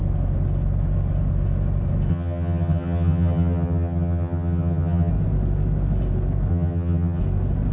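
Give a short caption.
Inside a New Bus for London diesel-electric hybrid double-decker on the move.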